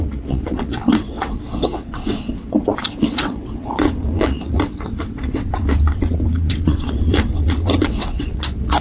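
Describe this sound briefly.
A person eating orange segments: frequent irregular wet clicks and crunches of biting and chewing, mixed with the peel and pith being pulled apart.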